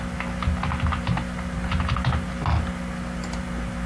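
Computer keyboard being typed on in a quick run of keystrokes, with one louder stroke near the end, about two and a half seconds in, after which the typing stops. A steady low hum runs underneath.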